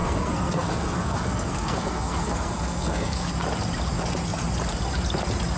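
River water flowing steadily, with a few faint scattered ticks.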